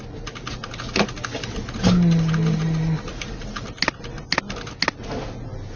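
Scattered clicks of a computer mouse and keyboard: half a dozen sharp, loud clicks, some in quick pairs, among many faint ticks.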